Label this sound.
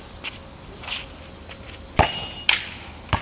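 basketball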